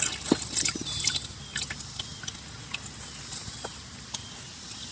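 Engine oil pouring from the open drain-plug hole of a 2010 Toyota Prius oil pan into a drain pan. It makes faint, irregular splattering and crackling, busiest in the first couple of seconds and then sparser.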